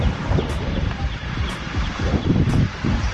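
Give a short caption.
Steady rush of water pouring over a curved concrete dam spillway, with irregular gusts of wind buffeting the microphone.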